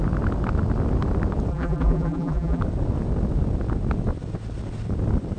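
Wind rumbling over the microphone on the bow of a motorboat under way, over the rush of the boat through the water, with scattered short crackles. It eases a little near the end.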